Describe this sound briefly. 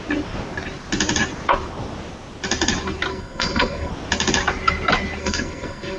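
Computer keyboard typing, faint, in short clusters of keystrokes with pauses between them.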